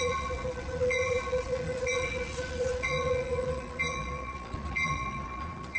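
Amtrak California passenger train's bell ringing about once a second, with a steady high tone under it that stops about four seconds in and a few sharp metallic clanks near the end.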